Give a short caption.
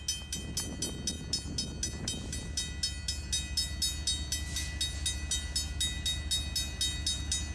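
Mechanical railroad crossing bells: an electromagnetic hammer striking a gong in rapid, steady strokes.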